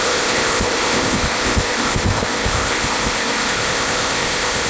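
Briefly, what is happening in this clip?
Joape EcoJet misting fan running with a steady whir and a steady hum.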